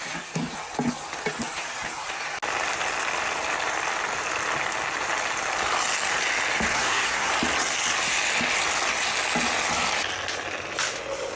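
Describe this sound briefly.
Food sizzling in a frying pan as shell pasta with ground meat and tomatoes is stirred with a wooden spoon, with soft knocks of the spoon.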